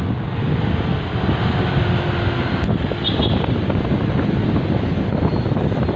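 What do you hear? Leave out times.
Wind buffeting the microphone of a moving motorcycle, with steady road and traffic noise underneath.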